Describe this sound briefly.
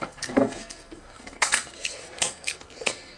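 Fingers scraping and clicking against brass plates as food is mixed and gathered by hand, with wet smacking and finger-licking sounds of eating.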